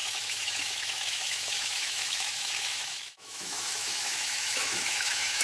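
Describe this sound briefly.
Khagga fish pieces sizzling in hot oil with ginger-garlic paste in a metal pot.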